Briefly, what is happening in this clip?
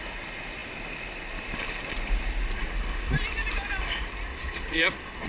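Steady hiss of river water running over a rock shoal.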